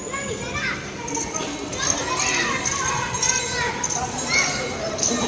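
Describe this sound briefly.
Children's voices: several kids talking and calling out.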